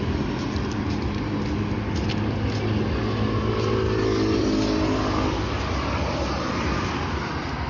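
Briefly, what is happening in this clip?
Street traffic.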